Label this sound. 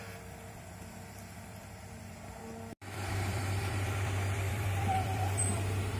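excavator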